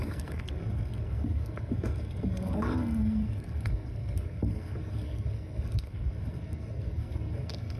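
A wooden spoon stirring thick pork curry in a cast-iron pot to melt a block of curry roux. Scattered clicks and knocks of the spoon against the pot, the sharpest a little under five seconds in and again at six seconds, sit over a steady low rumble.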